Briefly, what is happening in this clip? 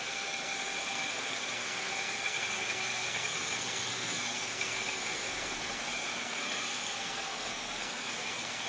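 Compact walk-behind floor scrubber running steadily across a hardwood floor: an even motor whine over rushing brush and suction noise as it cleans up the dust left from abrading the old finish.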